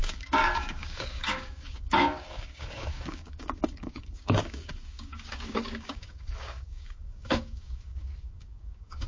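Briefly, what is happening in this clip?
Bricks and dried clay from a brick stove being pulled loose and handled: irregular thunks, scrapes and crumbling.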